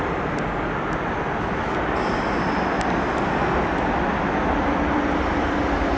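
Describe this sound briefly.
Nissan GT-R's twin-turbo V6 idling steadily, a low, even engine sound heard from the front of the car.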